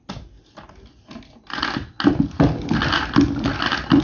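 Milton spin mop's handle-driven spin mechanism clattering as the handle is pumped and the mop head spins in the bucket's spinner basket. A few light clicks come first, then a rhythmic clatter starts about two seconds in, about two strokes a second. The freshly cleaned and oiled mechanism, jammed before, now spins freely.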